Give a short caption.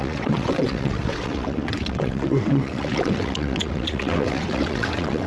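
Wind and water noise on an open boat, with scattered sharp clicks and knocks as a small yellowtail snapper is unhooked by hand and let go over the side.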